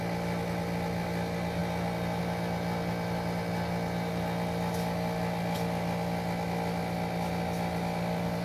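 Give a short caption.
A steady, unchanging machine hum made of several steady tones.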